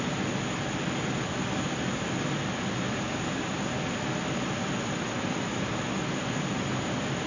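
Flexographic printing press running at speed, its rollers drawing printed plastic bag film through, with an even, unbroken mechanical noise.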